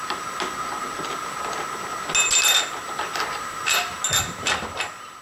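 Light metallic clinks and taps of steel tooling being handled as a milling cutter is taken out of the mill, in two short clusters with a brief ring, over a steady faint high hum.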